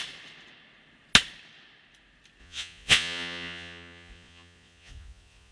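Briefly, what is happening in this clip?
A burst of shotgun fire from duck hunters shooting at mallards.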